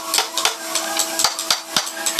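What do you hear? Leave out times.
Hammer tapping the edge of a hardwood frame.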